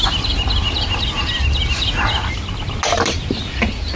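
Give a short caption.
A songbird singing in long runs of rapid high trills, with a few loud clatters and scrapes of metal pans and dishes being washed and handled.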